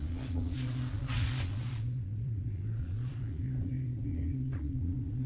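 Steady low hum of a 20-year-old single-stage 80% efficiency furnace running, with a few short bursts of hiss between about half a second and one and a half seconds in.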